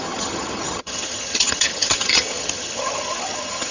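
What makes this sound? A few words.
cable plug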